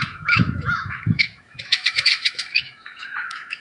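Birds calling in a run of short repeated calls through the first second and a half. About two seconds in comes a brief cluster of sharp clicks, the loudest sound, as a toothpick container is handled.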